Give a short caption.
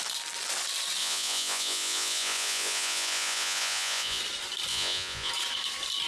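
Food stir-frying in a hot pan.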